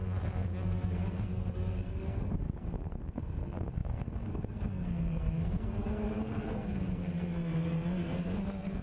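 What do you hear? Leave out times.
DJI Phantom quadcopter's electric motors and propellers running as it lifts off and climbs, heard close up through the camera mounted on it: a loud steady buzzing hum over a rush of air.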